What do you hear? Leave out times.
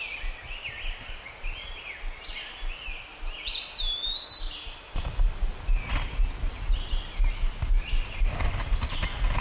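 Songbirds chirping and whistling.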